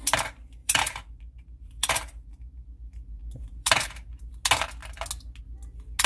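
Brass .22 Magnum cartridges being thumbed out of a stainless pistol magazine one at a time and dropping into a box: about eight sharp metallic clicks at uneven intervals.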